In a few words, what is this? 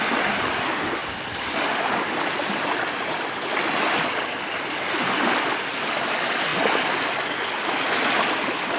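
water splashing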